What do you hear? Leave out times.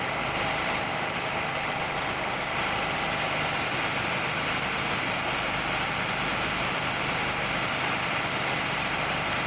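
A heavy engine running steadily at idle, holding the same pitch and level throughout.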